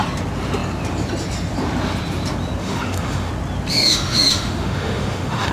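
Two short squawks from a parrot, each rising and falling in pitch, about three and a half seconds in. A fainter call comes at the very start, against quiet background.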